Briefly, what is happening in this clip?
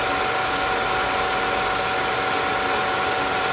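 A 16mm film projector running, with a steady mechanical hum and hiss carrying several constant high tones. The film itself is silent.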